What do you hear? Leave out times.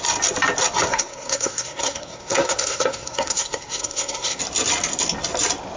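Pastry brush being scrubbed back and forth over the ridged non-stick plates of a sandwich toaster, spreading oil to season them.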